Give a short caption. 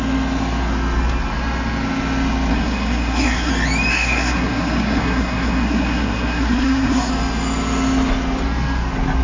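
Menzi Muck M335 spider excavator's engine and hydraulics running steadily, heard from inside the cab as the boom and arm work.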